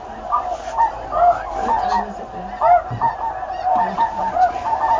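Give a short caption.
A large flock of snow geese calling, a dense chorus of honks that runs on throughout.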